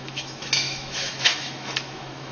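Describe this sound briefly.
Lincoln wire-feed welder arc crackling steadily as a bead is run on the steel blade yoke of a Cat D5C dozer.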